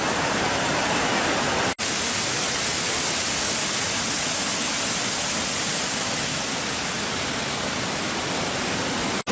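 Waterfall of karst spring water pouring and splashing over rock: a steady, loud rush of water. The sound cuts out for an instant about one and a half seconds in and again near the end.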